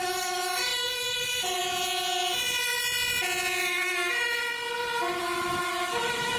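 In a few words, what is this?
fire engine siren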